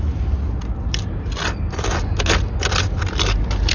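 Gloved fingers scraping and picking at gravel and grit around a stoneware bottle set in concrete. Short, irregular scrapes and clicks of stone begin about a second in.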